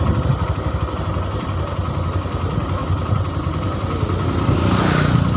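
Honda Verza 150's single-cylinder engine running at low speed as the motorcycle rolls slowly, with a rapid, even firing beat. Near the end a louder rushing noise swells briefly.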